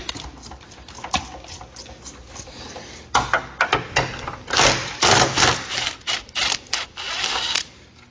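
Milwaukee cordless impact driver hammering bracket bolts loose on a radiator, in several short rattling runs through the middle of the stretch, with a few light metal clicks near the end.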